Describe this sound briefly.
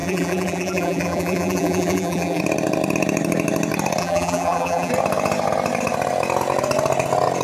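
Two-stroke chainsaw running.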